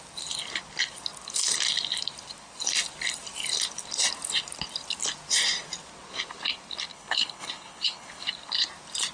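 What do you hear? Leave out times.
Crisp crunching bites and chewing of sauce-glazed Korean fried chicken wings, a dense run of crackling crunches throughout.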